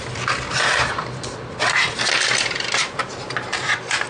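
Packaging handling on a wooden desk: cardboard and plastic rustling, with sharp clicks of small plastic parts and a coin-cell battery being set down on the tabletop. It starts after a brief dead silence.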